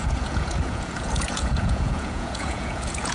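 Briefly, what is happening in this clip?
Cast net being hauled up out of a lake, water trickling and dripping from the mesh.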